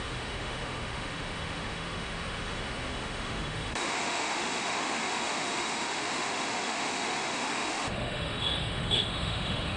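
Heavy rain hissing down on a road, with traffic noise under it. About three and a half seconds in it cuts to a brighter, steadier hiss of rain on a wet street, and about seven and a half seconds in to traffic on a waterlogged road, with a couple of short beeps.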